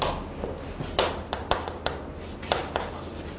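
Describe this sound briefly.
Chalk writing on a chalkboard: quick clusters of sharp taps and scratches as each word is written, with short pauses between words, over a steady low hum.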